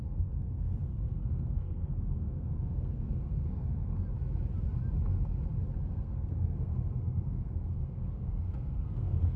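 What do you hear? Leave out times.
Steady low road rumble heard from inside a car driving on wet pavement: engine and tyre noise with no sudden events.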